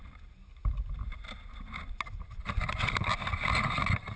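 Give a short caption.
Kayak handling noises: irregular knocks, rustles and water sloshing against the hull, coming in two busy stretches with a quieter pause between.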